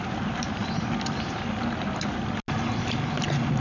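Steady low background noise with a few faint, short clicks, as of metal spoons against plates while eating. The sound drops out for an instant about two and a half seconds in.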